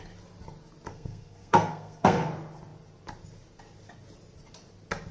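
Thin wooden rolling pin knocking and clicking against a round wooden board while chapati dough is rolled out: scattered wooden knocks, the two loudest close together about two seconds in.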